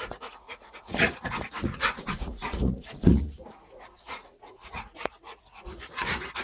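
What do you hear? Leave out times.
Dog panting fast and hard as it plays, with several dull thumps as it noses and bumps an inflated latex balloon.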